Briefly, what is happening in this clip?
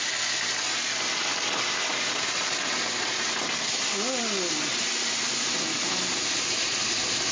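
Fish frying in hot oil in a wok.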